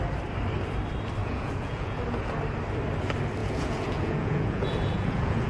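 Steady background din of motor traffic and room noise. A few light clicks and rustles of the camera being handled come about three and a half seconds in.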